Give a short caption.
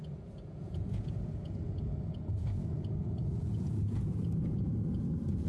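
Car driving, heard from inside the cabin.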